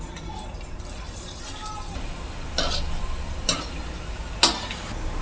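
Cabbage Manchurian dough balls deep-frying in oil in a wok at medium heat, a soft steady sizzle, with three sharp clicks near the middle as more balls go in.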